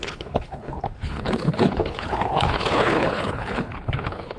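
Plastic pet-food bags and cardboard boxes being rummaged through by hand: rustling and crinkling with scattered knocks, swelling into a longer stretch of rustling about two to three seconds in.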